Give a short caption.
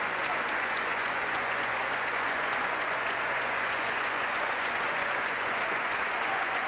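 Large audience clapping in sustained, steady applause, with a few voices faintly audible over it.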